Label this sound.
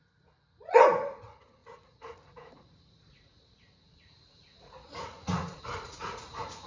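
dog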